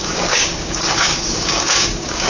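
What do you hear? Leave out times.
Spaghetti carbonara being tossed in a stainless-steel frying pan.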